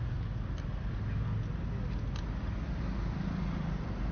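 Steady low rumble of a motor vehicle engine running, with a few faint clicks.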